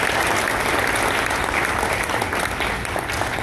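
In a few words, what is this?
applause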